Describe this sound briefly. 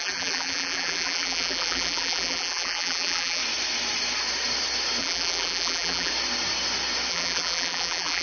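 Vertical band saw running steadily while cutting through a block of wood fed by hand; a constant hissing machine noise that stays even throughout.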